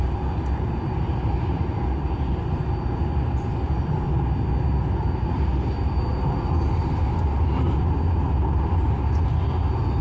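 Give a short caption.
Incheon subway train running, heard from inside the car: a steady low rumble with a faint whine.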